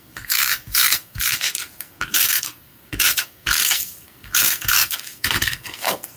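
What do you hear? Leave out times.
A tape runner rasping in many short, irregular strokes as adhesive is laid onto card-stock layers.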